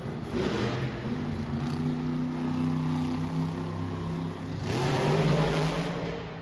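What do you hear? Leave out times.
Monster truck's supercharged V8 engine revving hard, its pitch climbing and falling again and again.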